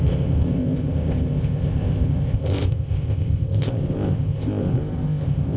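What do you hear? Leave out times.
Volkswagen Golf GTI rally car's engine heard from inside the cabin, its revs rising and falling again and again under hard driving.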